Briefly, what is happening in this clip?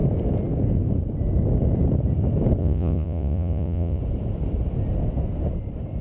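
Wind buffeting a GoPro HD Hero's microphone in paragliding flight.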